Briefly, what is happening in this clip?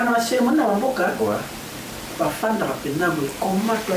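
Speech only: a man talking in French, over a steady background hiss.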